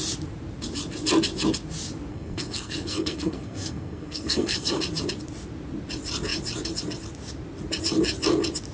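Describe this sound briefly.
Black marker tip scratching faintly on paper in repeated short spells as small round dots are drawn and filled in, with a few light taps of the tip against the paper.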